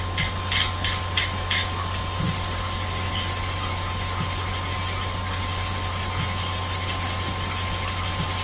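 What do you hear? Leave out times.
Craft-knife blade scraping along a pencil's graphite lead.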